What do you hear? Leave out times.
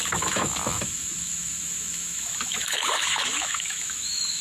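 Irregular splashing and sloshing at the water's surface beside a kayak as a hooked smallmouth bass thrashes and is landed. Under it runs a steady high insect drone, and a short chirp comes a few times.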